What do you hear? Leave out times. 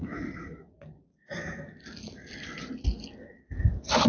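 Hand-weeding in a raised bed.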